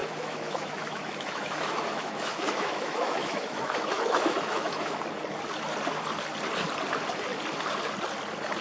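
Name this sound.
water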